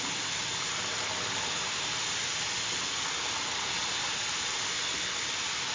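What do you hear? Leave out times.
Besan sev (gram-flour dough strands) deep-frying in hot oil: a steady sizzle that slowly grows louder, with an occasional faint pop.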